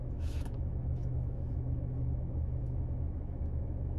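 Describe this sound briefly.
Steady low hum of a car's engine idling, heard from inside the cabin.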